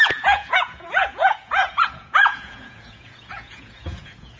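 Small dogs barking excitedly at play: a quick run of about eight short, high-pitched barks, which stops about two and a half seconds in.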